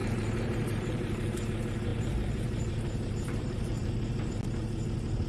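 Vehicle engine idling: a steady low rumble, with faint high ticks about twice a second.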